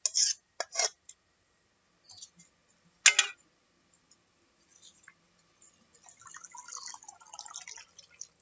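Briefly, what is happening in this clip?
Cookware clinks.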